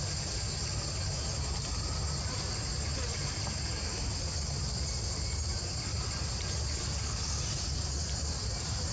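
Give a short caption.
Steady high-pitched insect chorus over a low rumble.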